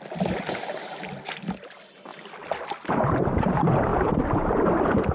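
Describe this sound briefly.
Flowing river water with wind buffeting the microphone, in several stretches cut together.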